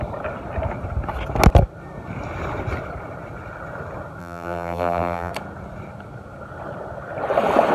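Small waves lapping at the water's edge, washing in twice, about four and a half and seven seconds in. A sharp thump about a second in is the loudest sound.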